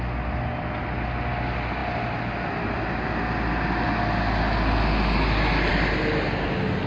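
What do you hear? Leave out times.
City street traffic.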